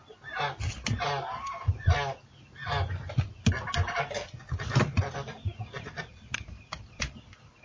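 Chickens clucking, a run of short calls that thins out in the second half, with a few sharp clicks.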